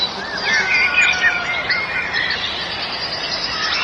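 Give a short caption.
Many small birds chirping and singing, overlapping calls throughout, over a steady background hiss.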